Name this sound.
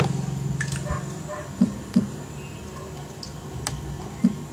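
traffic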